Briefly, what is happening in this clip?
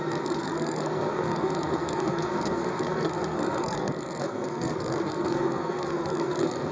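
Steady engine and road noise heard from inside the cab of a car driving slowly.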